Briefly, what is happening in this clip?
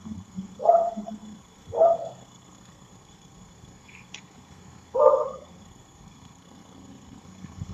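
An animal calling in short, sharp calls, singly and in quick pairs, about a dozen with irregular pauses between them.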